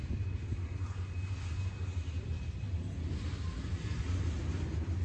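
Norfolk Southern open-top hopper cars of a freight train rolling past: a loud, steady low rumble of steel wheels on the rails.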